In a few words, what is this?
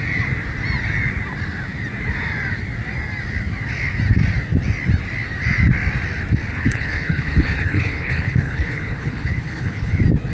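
gull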